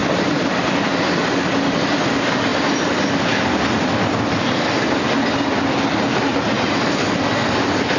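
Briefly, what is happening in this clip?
Double-stack intermodal freight train's well cars rolling past, steel wheels on rail making a loud, steady rolling noise.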